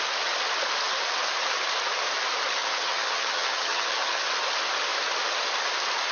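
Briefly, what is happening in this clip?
Small waterfall pouring into a shallow rocky pool: a steady, bright rush of falling water with no deep rumble.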